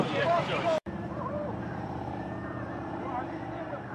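A voice for the first second, then a sudden cut to street sound: a steady low hum of road traffic with a few faint voices from people along the roadside.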